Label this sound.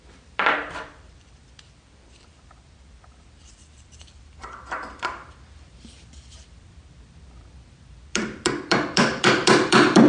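hammer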